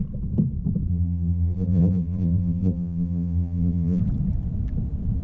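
Wind buffeting the microphone and small waves slapping against the hull of an Old Town Sportsman PDL 120 pedal kayak, a steady low rumble with a few light knocks.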